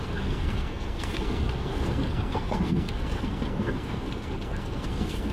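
Toyota Hilux pickup driving slowly up a rocky track, heard from inside the cab: a steady low engine and tyre rumble, with a few short knocks and creaks as it goes over rocks, the clearest about two and a half seconds in.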